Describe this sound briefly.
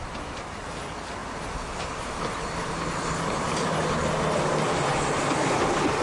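Steam locomotive hauling a train of passenger coaches along the track, a dense rumbling clatter that grows steadily louder as it draws near.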